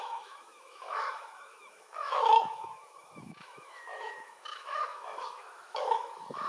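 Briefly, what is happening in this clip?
Ravens calling over and over.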